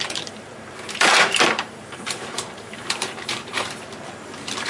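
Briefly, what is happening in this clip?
Cooked blue mussels scooped out of a steel pot with a wire skimmer and dropped into a plastic container, the shells clattering.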